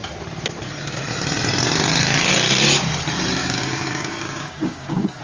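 A motor vehicle's engine passing by, growing louder to a peak about two and a half seconds in and then fading.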